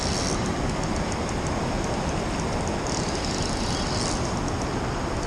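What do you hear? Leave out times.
Steady rumble of wind and river water.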